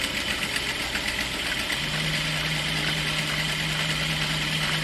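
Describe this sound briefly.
Juki industrial sewing machine stitching a fabric dish cloth.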